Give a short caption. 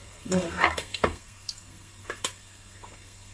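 A spoon stirring and scraping cashews and whole spices around in hot ghee in an aluminium pressure cooker, with clinks against the pot and a light sizzle of frying.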